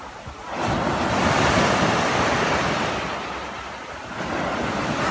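Small waves breaking and washing up a sandy beach: one surge swells up about half a second in, eases off, and a second comes in near the end.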